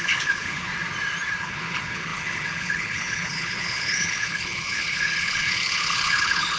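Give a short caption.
Wind rush and city traffic noise picked up by a helmet-mounted action camera on a moving bicycle.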